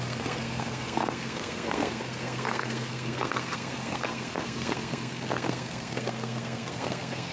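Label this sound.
car engine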